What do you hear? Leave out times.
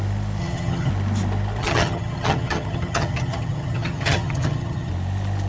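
Takeuchi TB135 mini excavator's diesel engine running steadily as it digs, with scattered knocks and cracks of the bucket working dirt, roots and a stump.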